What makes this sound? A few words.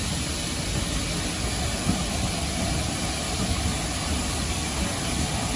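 steam locomotive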